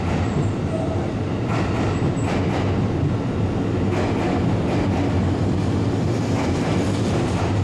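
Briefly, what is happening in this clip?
A JR East E653 series electric train accelerating away from the platform. Its traction motors whine.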